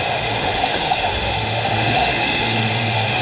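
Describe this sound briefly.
Underwater ambience picked up through a camera housing: a steady watery hiss and hum with drifting tones. Three short hissy surges come from scuba regulator breathing.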